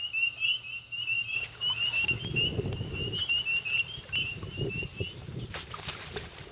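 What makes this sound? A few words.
animal calls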